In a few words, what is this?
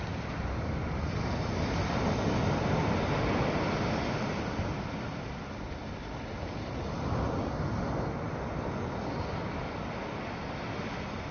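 ocean waves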